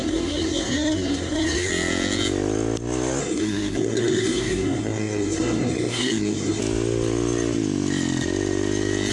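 Kawasaki dirt bike engine heard close up from the rider's own bike, its revs rising and falling about once a second as the throttle is worked. About two and a half seconds in there is a sharp click and a brief dip in revs before they climb again.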